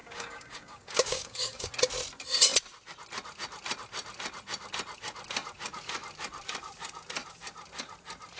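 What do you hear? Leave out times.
4 hp Nelson Brothers hit-and-miss engine running.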